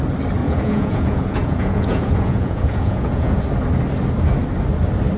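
Long escalator running, a steady low rumble heard from on the moving steps, with a couple of light clicks a little after a second in.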